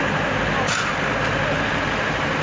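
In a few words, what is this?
vehicle engine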